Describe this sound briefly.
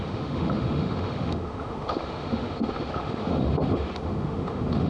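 Steady low outdoor rumble.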